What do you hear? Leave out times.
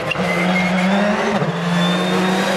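Turbocharged four-cylinder rally car engines driven hard on a tarmac stage.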